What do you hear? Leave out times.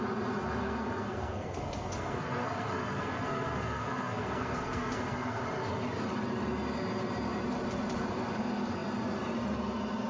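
Steady drone of aircraft engines heard from inside an aircraft in flight.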